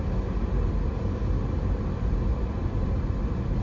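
Car cabin noise while driving slowly: a steady low hum of engine and tyres on the road.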